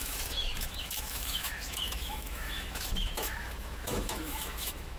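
A Maruti Suzuki Alto's door and cabin fittings being handled: a few sharp clicks and knocks, the loudest about four seconds in, over a steady low rumble.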